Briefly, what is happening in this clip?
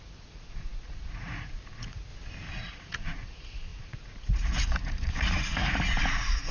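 Spinning reel being cranked and a rod worked while playing a hooked fish, with rustle and handling noise on the camera.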